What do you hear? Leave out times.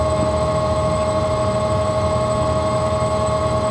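A steady electrical hum.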